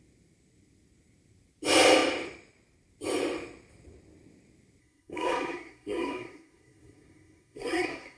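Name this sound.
breath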